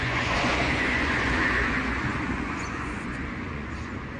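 Street traffic noise: a passing vehicle swells to its loudest between one and two seconds in, then slowly fades, over a steady low rumble.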